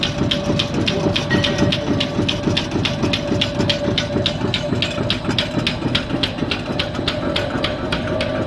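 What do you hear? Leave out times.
PVC corner-bead profile extrusion line running.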